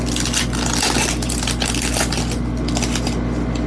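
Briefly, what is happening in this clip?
Foil wrapper of a Panini Prizm basketball card pack crinkling and tearing as it is opened by hand.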